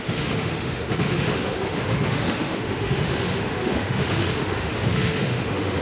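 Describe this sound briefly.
Mixed freight train of boxcars, tank cars and covered hoppers passing close by at speed: a steady rumble with wheels clicking over rail joints.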